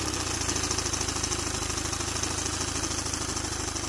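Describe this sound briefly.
Paper twin-cylinder boxer air engine running on breath blown into it: a fast, even clatter of the paper pistons and slide valves with rushing air.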